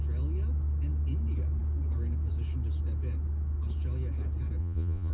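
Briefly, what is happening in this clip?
Car driving on a wet highway, heard from inside the cabin: a steady low road and engine drone, with a radio voice talking faintly underneath.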